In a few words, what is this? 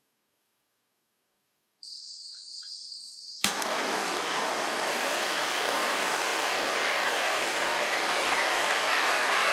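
gas torch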